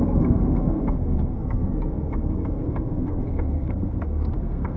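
A car's indicator clicking evenly, about three clicks a second, inside the cabin over the steady low rumble of the engine and road.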